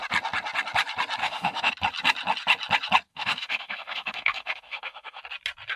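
Small paintbrush stirring and mixing metallic paint in a paper cup: a fast run of scratchy strokes against the paper, with a brief pause about two and a half seconds in, stopping near the end.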